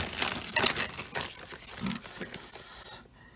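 Plastic zip-top bags rustling and crinkling as they are handled, in short scattered bursts, with one longer rustle near the end.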